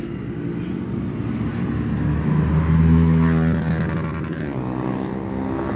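Third-generation Honda CR-V engine running, its pitch climbing about one and a half seconds in and dropping back just after the middle as it is revved and released. It is being run to bleed air from the coolant after a radiator replacement.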